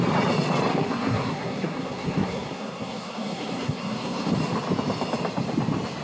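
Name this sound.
freight train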